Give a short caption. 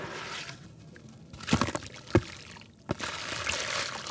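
Hands crumbling and squeezing wet lumps of black concrete in a tub of water: gritty crunching and crackling mixed with sloshing and squelching of the watery paste, in uneven spells.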